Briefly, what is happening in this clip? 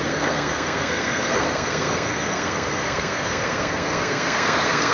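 Bakery tunnel oven and its conveyor belts running: a steady mechanical hiss and rumble with a thin high whine held steady, broken by a few sharp clacks.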